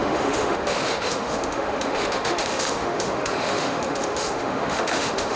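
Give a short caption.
Kitchen food-preparation sounds: a scatter of small, irregular clicks and taps of utensils over a steady background hiss.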